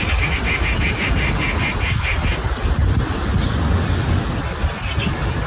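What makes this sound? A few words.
insect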